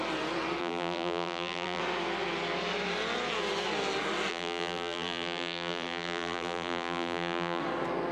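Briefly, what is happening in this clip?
Off-road racing buggy engines running hard around a dirt track, a continuous drone whose pitch rises and falls as the throttle is worked through the turns and jumps.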